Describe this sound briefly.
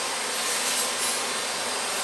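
Outdoor ambience: a steady high hiss of insects.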